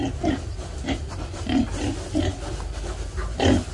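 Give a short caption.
Several hungry pigs grunting in a pen.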